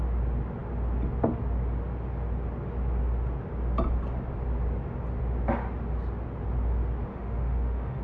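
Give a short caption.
A fork clinking against a salad plate several times.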